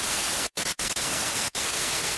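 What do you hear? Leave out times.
Analog TV static.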